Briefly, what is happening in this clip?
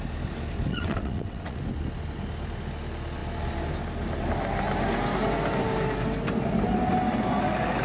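Tracked skid steer's diesel engine running while its hydraulic grapple picks up and carries wooden posts, with a few clunks.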